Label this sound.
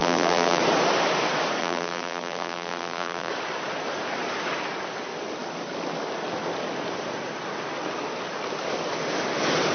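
ocean waves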